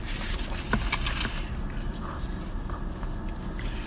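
Steady low hum inside a car's cabin, with a few faint rustles and clicks of cups and straws being handled about a second in.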